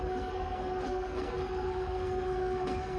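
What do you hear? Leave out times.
Narrow-gauge train's horn held in one long steady note while the wheels click over the rail joints.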